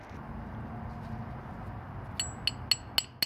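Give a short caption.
A hammer tapping a new metal hinge pin into a Toyota Tundra door hinge, fitted with metal bushings from a hinge-repair kit. A few light metal clicks come first.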